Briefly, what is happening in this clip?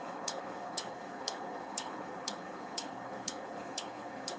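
Prototype Z700U trigger-tube neon clock ticking.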